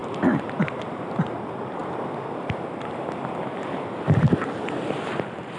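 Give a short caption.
Sea surf breaking and washing around a wading angler: a steady rushing noise of foaming water.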